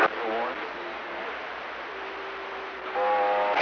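CB radio loudspeaker on receive between transmissions: steady static hiss on the channel, with a faint voice at the start. A steady tone sounds for about a second in the middle, and another station's voice breaks in with a buzzy held sound near the end.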